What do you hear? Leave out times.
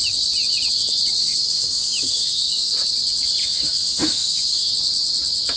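Steady high-pitched drone of an insect chorus, with a few short chicken clucks scattered through it.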